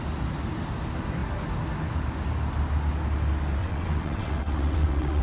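Steady low rumble of road traffic outdoors, getting a little louder toward the end.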